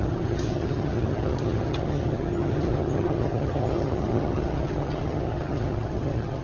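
Steady low rumble of Paris Métro station machinery or trains carrying through the tiled corridors, with a faint hum above it and a few scattered clicks of footsteps.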